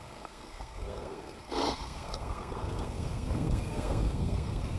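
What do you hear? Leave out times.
Mountain bike rolling fast down dry dirt singletrack: wind buffeting an action camera's microphone over the low rumble and rattle of the tyres and bike on the trail.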